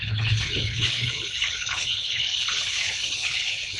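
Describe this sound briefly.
Tilapia frying in hot oil in a pan, a steady high sizzle.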